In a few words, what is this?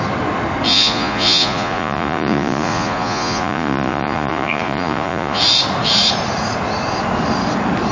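shrike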